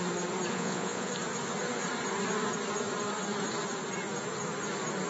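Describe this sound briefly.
Honey bees buzzing at a hive entrance: a steady hum of many wings that wavers as bees fly in and out close by.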